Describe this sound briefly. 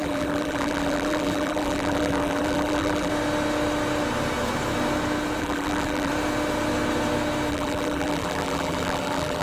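Brettmeister K6 potato transfer trailer with air separation running, its conveyors and drive working.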